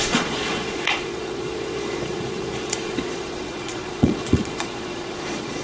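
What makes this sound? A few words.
cat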